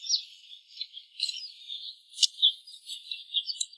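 Birds and insects chirping steadily in a field, with a couple of sharp clicks about two seconds in and again near the end.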